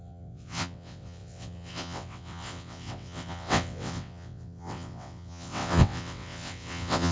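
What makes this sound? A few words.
shrink wrap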